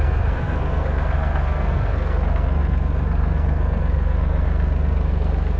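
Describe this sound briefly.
Tractor engine running steadily as the tractor drives across rough grassland.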